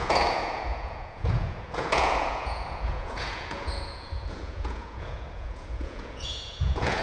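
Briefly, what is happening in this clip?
Squash rally: the ball is struck by rackets and slams off the court walls in sharp, irregular smacks that echo around the court. Short high squeaks between the shots come from the players' shoes on the wooden floor.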